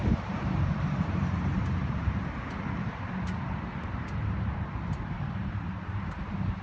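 Triumph Tiger 800 XC's three-cylinder engine idling steadily, a low even pulsing, with a brief louder rustle near the start and again near the end.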